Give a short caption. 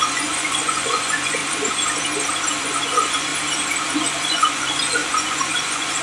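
Industrial band sawmill running: the large vertical band saw gives a steady, dense mechanical hiss and hum.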